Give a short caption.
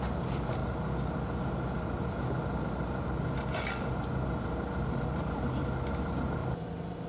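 Steady low mechanical hum with several fixed tones, like an engine or machine running nearby, with scattered faint clicks.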